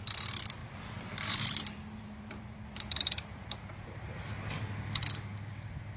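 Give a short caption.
Hand ratchet with a T30 Torx bit clicking in short runs as it backs the stock screw out of a handlebar end, over a steady low hum.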